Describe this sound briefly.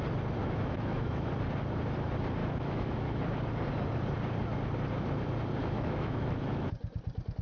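Motorcycle engine running under way with steady engine and road noise and a few shifts in engine pitch.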